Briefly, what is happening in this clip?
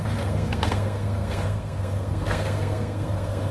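Hydraulic excavator's diesel engine running steadily while its bucket tears into a wood-framed house.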